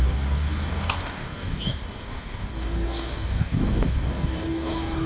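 Motor vehicle engine running close by in street noise, loudest in the first second and then easing, with two short steady whining tones in the second half.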